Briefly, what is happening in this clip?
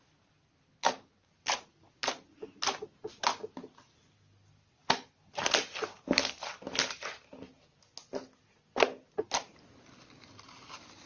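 Hands squeezing and kneading soft slime, making irregular sharp wet pops and sticky clicks as the fingers press in and pull free.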